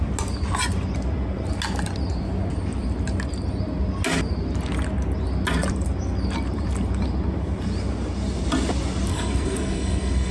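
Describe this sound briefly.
Metal spoon clinking and scraping against an aluminium pressure cooker while thick mutton curry is scooped out.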